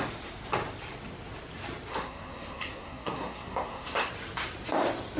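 Hard plastic clicks and knocks as the Mercedes W212 E350's plastic air intake plenum is unclipped and handled: several scattered sharp clicks, the loudest about four and a half seconds in.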